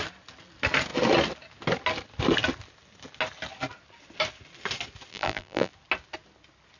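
Light, irregular clicks and scrapes of a metal spoon and bamboo sticks against a black cake-mold pan, as small rice cakes are pried loose and lifted out of their hollows.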